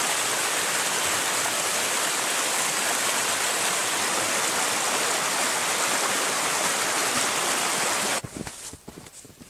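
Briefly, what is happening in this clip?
Shallow river rushing over rocks in rapids.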